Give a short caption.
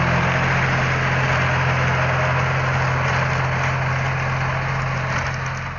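Diesel engine of a John Deere utility tractor running steadily under load as it pulls a rotary tiller through dry soil.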